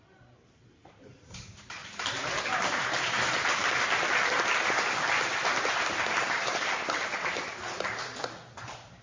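Audience applauding: the clapping starts about two seconds in, holds steady, and dies away about nine seconds in.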